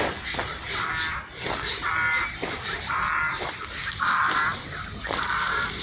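A bird calling five times, about once a second, each call short, over footsteps on dry ground.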